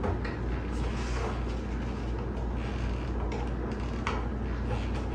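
Scattered light clicks and scrapes of the plastic light cover being fitted back onto a Genie 3055 garage door opener, over a steady low hum.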